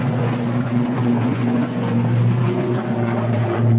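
Electrical arc travelling along overhead power lines, a roaring, steady buzz: a strong low mains hum with a dense hiss over it. Online commenters take it for a high-impedance arcing fault.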